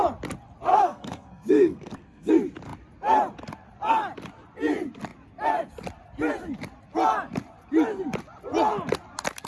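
A group of young men shouting short calls together in a steady rhythm, a little more than one shout a second, some calls pitched higher and some lower.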